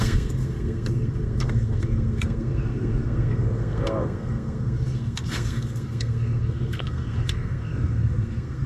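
A boat motor running at low speed with a steady low hum, and scattered sharp clicks and ticks over it.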